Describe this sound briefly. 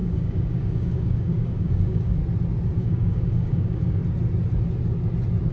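A steady low rumble from a running machine.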